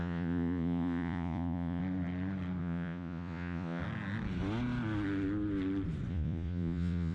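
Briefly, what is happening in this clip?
Motocross bike engine revving hard and shifting as it rides the track, its pitch climbing and dropping back again and again as the rider accelerates, shifts and backs off.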